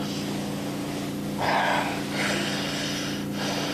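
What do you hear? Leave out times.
A person breathing heavily and unevenly.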